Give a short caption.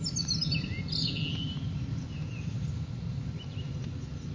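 Songbirds calling and singing in short phrases over the steady low murmur of a small river.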